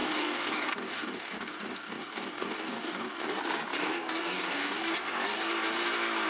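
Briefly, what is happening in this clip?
Snowmobile engine running, heard from the rider's seat.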